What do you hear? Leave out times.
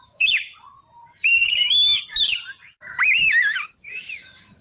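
Caged oriental magpie-robin (kacer) singing without a break: loud, clear whistled phrases one after another with short pauses.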